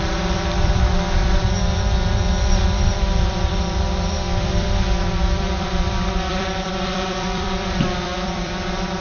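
Visuo mini quadcopter drone hovering close by, its propellers giving a steady buzz of several held tones, with wind rumbling on the microphone, heavier in the first half. One brief click near the end.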